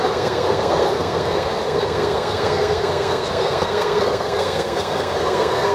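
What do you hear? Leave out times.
Freight train's covered hopper cars rolling past: a steady rumble and rattle of steel wheels on the rail, with the clickety-clack of wheels over the joints.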